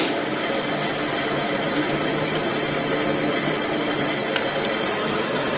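Woodfast wood lathe running steadily with its spindle at about 660 RPM, a low motor hum. Two sharp clicks come near the end.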